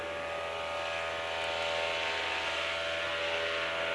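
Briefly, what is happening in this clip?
M62 'Sergei' diesel locomotive's Kolomna 14D40 two-stroke V12 engine running under load as it slowly hauls a loaded freight train.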